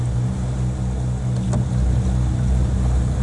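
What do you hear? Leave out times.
Motorboat engine running at a steady speed with the boat underway: a low, even drone that does not change.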